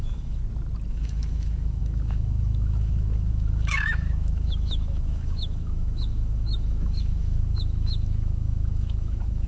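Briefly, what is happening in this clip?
Low steady rumble of wind and water around a kayak.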